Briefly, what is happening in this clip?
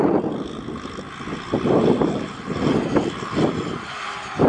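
Tractor diesel engine working hard under load as it drags a trailer full of rice sacks through deep mud, its level surging and dropping unevenly, with a few brief sharp knocks.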